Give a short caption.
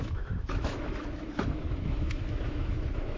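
Wind on the camera microphone during a fast mountain-bike descent, a steady rush over tyre rumble on the dirt trail. The bike gives a few sharp clacks as it rattles over the bumps.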